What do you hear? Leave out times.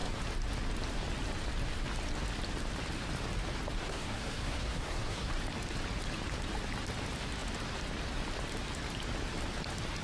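Steady rain falling, an even hiss with scattered individual drop hits.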